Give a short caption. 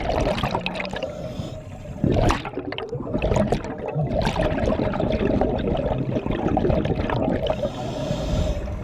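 Scuba divers' exhaled bubbles heard underwater, gurgling and rushing in repeated surges, over a steady hum.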